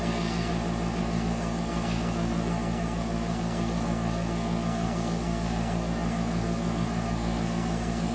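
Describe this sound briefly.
Small airbrush compressor running with a steady hum as the airbrush sprays water-based makeup through a stencil.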